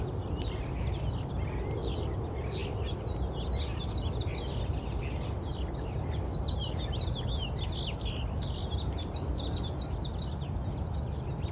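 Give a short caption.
Many small birds chirping and twittering in a dense, continuous chorus over a steady low rumble.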